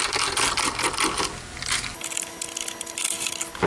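A screwdriver backing a screw out of the oscilloscope's plastic case, heard as a quick run of sharp clicks. After that it goes quieter, with a faint steady hum.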